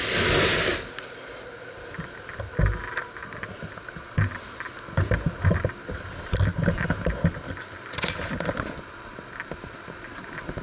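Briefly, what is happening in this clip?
Irregular knocks and thumps of kitchen handling.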